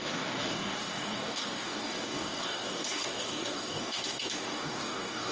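Sharp clicks and taps of hard plastic as a white PVC pipe fitting is handled: one group about three seconds in and a quick cluster of clicks about a second later, over a steady hum.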